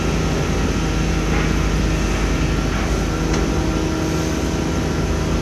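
Steady machine hum with a low drone and a hiss, with a few faint light taps over it.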